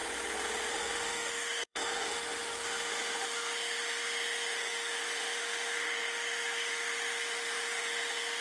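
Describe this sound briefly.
Scroll saw running steadily with a constant hum, its fine blade cutting a curve through a block of wood.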